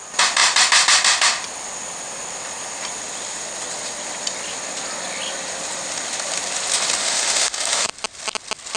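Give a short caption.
Hundreds of racing pigeons taking off together from the opened crates of a transport truck.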